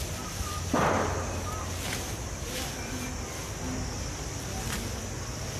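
Steady high insect drone with faint bird chirps. A short, loud swish of noise comes about a second in, with a few light clicks and snaps around it.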